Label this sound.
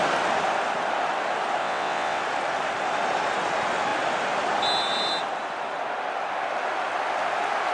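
crowd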